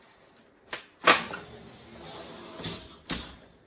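A metal baking sheet set down on a glass stovetop with a sharp clank about a second in, followed by smaller knocks and a deep thump near the end as the oven door is shut.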